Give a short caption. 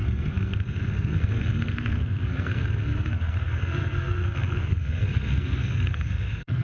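A race truck's engine running hard at racing speed, heard from onboard, under a steady rushing noise.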